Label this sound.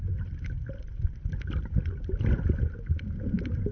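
underwater water noise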